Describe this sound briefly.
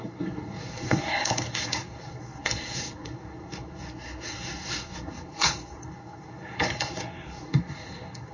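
Cardstock and papers being handled on a craft table: two sharp taps as pieces are set down, with short bursts of paper rustling and sliding between them.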